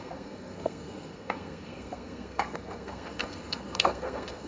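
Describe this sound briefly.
Sugar glider clambering about a wire cage, its claws making scattered sharp clicks and taps on the metal bars and mesh.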